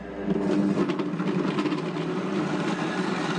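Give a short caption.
Cecotec Mambo 8090 kitchen robot running on turbo, its blades chopping a thick fish-meatball mixture of squid, onion, egg and breadcrumbs.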